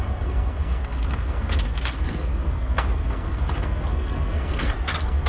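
Loud ambience of a crowded convention hall: a steady low rumble with scattered short clicks and clatter.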